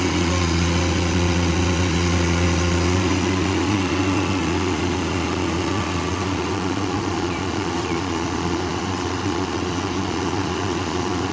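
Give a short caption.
Komatsu PC210 excavator's six-cylinder diesel engine running steadily under hydraulic work as the machine digs and lifts soil.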